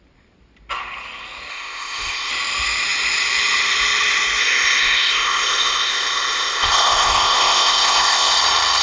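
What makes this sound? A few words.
angle grinder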